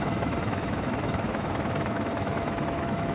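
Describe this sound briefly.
Helicopter running steadily in flight, a dense drone of engine and rotor noise with a steady turbine whine.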